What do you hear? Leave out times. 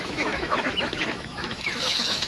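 A large flock of domestic ducks quacking continuously, many birds calling over one another at once.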